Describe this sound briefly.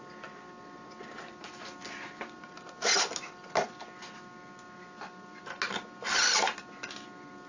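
Workbench assembly sounds: scattered knocks and clicks of wooden parts and a bar clamp being handled, with several short bursts of a cordless impact driver driving pocket-hole screws.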